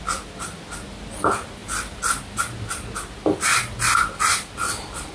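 Mühle R41 double-edge safety razor scraping stubble through lather on the upper lip in faint, short strokes, about three a second.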